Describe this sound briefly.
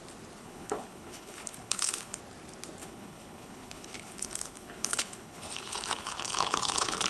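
Fresh mint leaves torn off their stems over a crinkling plastic bag.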